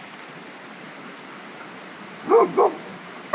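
A dog barking: two quick pairs of short, sharp barks, starting a little past halfway through.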